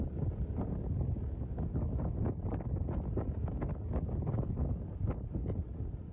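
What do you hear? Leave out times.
Wind buffeting the microphone of a camera riding on top of a moving vehicle: a loud, steady low rumble with constant gusty flutter, over the vehicle's road noise.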